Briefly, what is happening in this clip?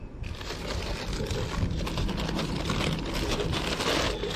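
Clear plastic bag being handled and crinkled.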